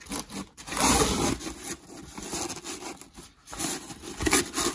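Stiff 1680D Oxford-cloth divider panel rustling and scraping against the fabric walls of a collapsible trunk organizer as it is pushed into place, in several short bursts.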